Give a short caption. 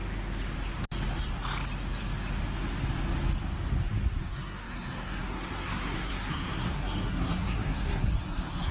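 Outdoor ambience.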